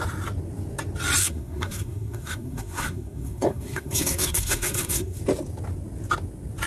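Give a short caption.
Putty knife scraping across a plaster wall in quick runs of short strokes, spreading and smoothing wall putty over a damaged patch.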